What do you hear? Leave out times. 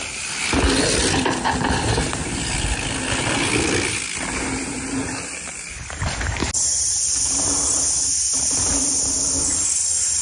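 Mountain bike ridden past on a dry dirt trail.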